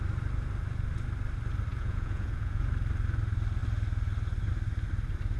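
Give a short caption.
All-terrain vehicle engine running steadily as the quad is ridden, with a few brief knocks.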